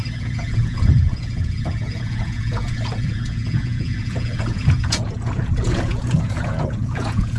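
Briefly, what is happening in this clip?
Water lapping and splashing against the hull of a small boat, with a steady low hum underneath and scattered light knocks and clicks.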